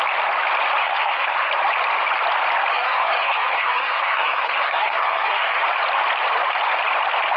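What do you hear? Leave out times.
Shallow stream flowing steadily over rocks and stones, its water splashing and gurgling without a break.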